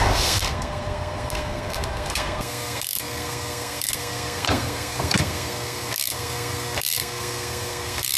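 A low rumble, then from about three seconds in a ratchet wrench clicking in six short bursts, with a couple of sharp metal ticks between them, over a steady machine hum.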